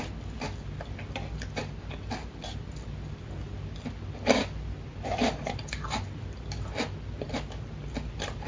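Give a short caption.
A person biting and chewing crunchy veggie straws dipped in yogurt: irregular crisp crunches, some louder than others, over a steady low hum.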